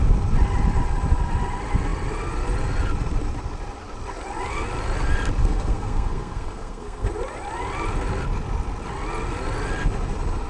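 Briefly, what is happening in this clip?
Traxxas X-Maxx's brushless electric motor whining up in pitch again and again as the throttle is applied, over a rough rumble of tyres on gravel, heard from on board the truck.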